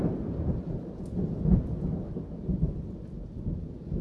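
Thunder from an approaching storm rumbling low and uneven, slowly dying away.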